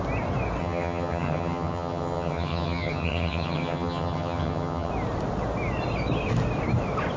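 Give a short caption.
Small songbirds chirping and twittering over a steady background hiss of rural ambience.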